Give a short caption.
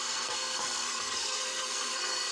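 Electric stand mixer running steadily, its flat beater churning thick peanut butter fudge mixture as hot sugar syrup is poured in.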